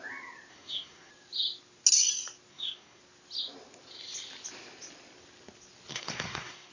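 A bird gives several short, high chirps at irregular intervals against a faint steady hum. A brief rustle about two seconds in is the loudest sound, and there is another rustle near the end.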